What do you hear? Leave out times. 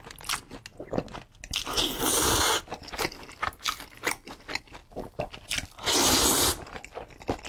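A person eating noodles.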